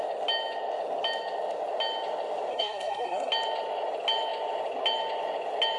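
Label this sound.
model train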